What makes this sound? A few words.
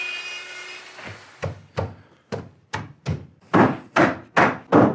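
router, hammer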